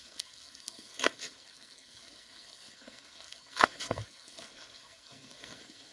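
Two sharp knocks about two and a half seconds apart, the second followed quickly by a couple of smaller clatters, over faint background noise.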